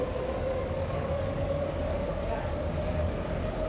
Medellin Metro Outside Walla Quad
Walla from outside of a Medellin's metro station Quad. Recorded with Zoom H3-VR.
Ambience, Crowd, Metro-Outside, Subway, Waiting-Subway, Walla